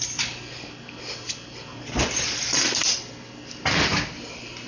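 A handful of sharp knocks and thumps between about two and four seconds in, the loudest near the four-second mark, over a faint steady low hum.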